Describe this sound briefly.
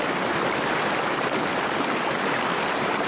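Steady rushing of a fast-flowing river current, an even unbroken water noise.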